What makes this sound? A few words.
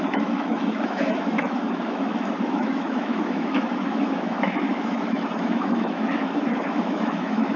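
background noise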